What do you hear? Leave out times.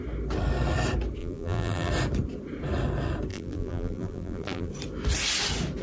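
An edge beveler shaving the edge of dyed veg-tan leather: short scraping strokes at uneven intervals.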